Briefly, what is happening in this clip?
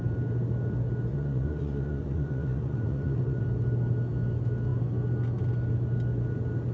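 ATR 72-600 turboprop heard from inside the cabin in the climb after takeoff: the Pratt & Whitney PW127M engines and six-bladed propellers give a steady low drone with a strong hum, plus a faint steady high whine.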